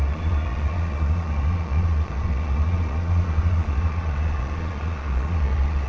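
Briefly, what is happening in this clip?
Steady low rumble of a paint spray booth's ventilation fans, with a faint steady hum above it, heard muffled through the booth's glass door.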